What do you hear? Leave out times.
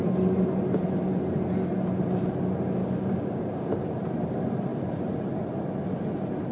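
Rough sea breaking against a sea wall and groyne in a storm, a steady low rumbling roar of surf, with wind on the microphone.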